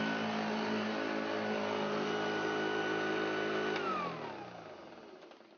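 Hoover Junior upright vacuum cleaner running steadily, then switched off with a click about three and a half seconds in, its motor winding down in a falling whine that fades out.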